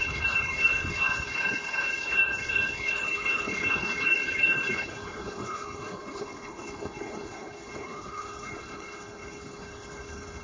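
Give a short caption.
Railroad grade-crossing warning bell ringing steadily as the crossing activates and the gate arms lower, warning of an approaching train.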